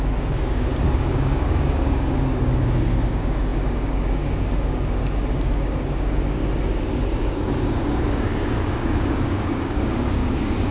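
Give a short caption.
Scania R truck's diesel engine idling, heard from inside the cab.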